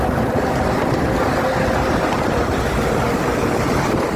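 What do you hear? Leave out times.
Steady road noise from a car moving at highway speed: tyre roar on the asphalt and rushing wind, with a low steady hum underneath.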